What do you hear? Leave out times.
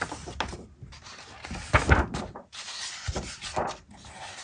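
Paper pages of a colouring book being turned and hands brushing over them: a few irregular papery rustles and rubs.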